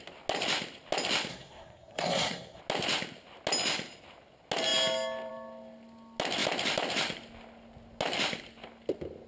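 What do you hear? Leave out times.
About a dozen handgun shots fired at an uneven pace during a practical shooting stage, some in quick pairs, each with a short echo.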